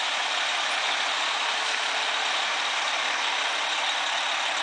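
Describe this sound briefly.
Fire engine's diesel engine running loud and steady as the truck pulls slowly out of the station bay.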